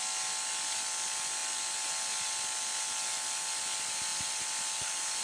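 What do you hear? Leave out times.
Steady electrical buzz of a sound system, a constant hum of many pitches with a hiss over it, unchanging in level.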